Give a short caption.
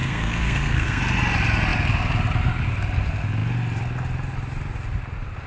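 A motor vehicle engine runs with a low rumble.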